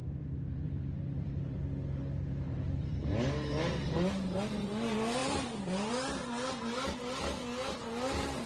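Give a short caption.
Drift car engines revving hard, their pitch swinging up and down with quick throttle blips as the cars slide, with some tire squeal.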